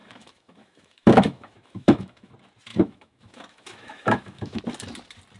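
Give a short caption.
Split firewood being stacked.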